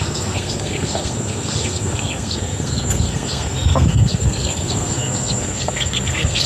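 Outdoor insect chorus: a steady high-pitched drone with many short chirps, and one dull thump about three and a half seconds in.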